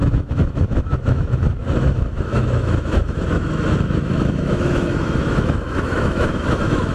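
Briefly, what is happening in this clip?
Motorcycle engine running as the bike is ridden, with rushing wind noise over the microphone.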